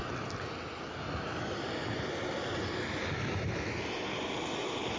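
Gas blowtorch flame burning with a steady rushing hiss.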